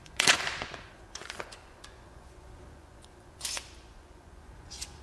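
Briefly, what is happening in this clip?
Packaging being handled during an unboxing: a cardboard box opened and foam packing and wrapping rustling and crinkling, broken by scattered sharp clicks and knocks as parts are lifted out and set down.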